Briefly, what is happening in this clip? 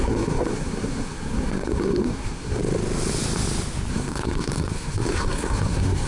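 A domestic cat purring close to the recorder as he has his chin scratched: a steady low purr that swells and eases with each breath.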